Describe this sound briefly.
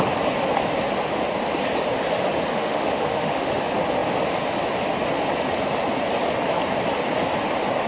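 Whitewater rapids rushing in a steady, unbroken wash of river water.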